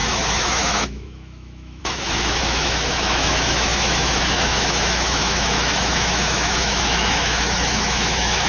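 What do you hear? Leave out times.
Maximum 4200 PSI gas pressure washer running, its 420cc OHV engine humming under the loud, steady hiss of the high-pressure jet blasting concrete.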